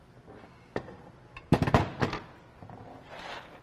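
Broken metal fragments of the V10's shattered oil pump gear clinking as they are set down on a metal workbench: one clink about a second in, then a quick cluster of clinks around two seconds in, followed by a brief scraping rustle.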